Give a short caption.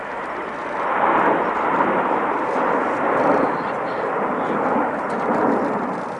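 Jet noise from Blue Impulse Kawasaki T-4 jets on a display pass.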